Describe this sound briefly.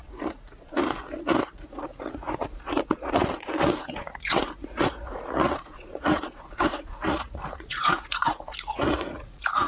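Frozen matcha green-tea ice discs being bitten and chewed, a fast run of crisp crunches.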